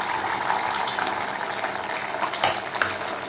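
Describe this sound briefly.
A piece of chhena (fresh cheese) dough frying in hot ghee.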